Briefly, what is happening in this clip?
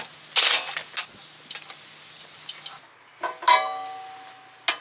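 Hand tools and metal hardware clinking and knocking while a 4-gauge ground wire is fastened to the RV frame: scattered sharp metal clicks and knocks.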